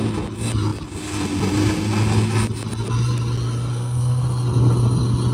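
Heavily modified turbocharged 1,900 cc diesel engine of a racing long-tail boat running hard at speed, a loud steady drone that steps up in pitch about halfway through.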